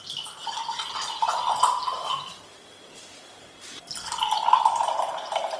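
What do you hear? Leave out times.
A cork pulled from a white wine bottle with a short pop.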